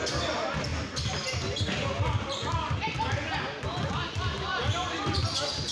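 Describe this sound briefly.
A basketball being dribbled and bounced on a hard gym court during a game, with a steady mix of players' and spectators' voices and shouts, echoing in the large hall.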